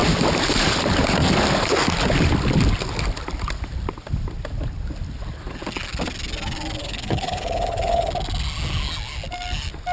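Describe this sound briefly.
Sea water sloshing against a plastic fishing kayak, with wind on the microphone.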